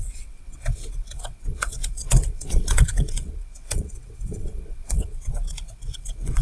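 Typing on a computer keyboard: a run of irregular key clicks as a short line of text is typed out.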